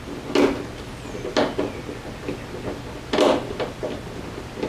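Sharp plastic clicks and knocks of a Jeep Wrangler JK taillight housing being handled and fitted against the body. There are three louder knocks, the loudest about three and a half seconds in, with lighter ticks between them.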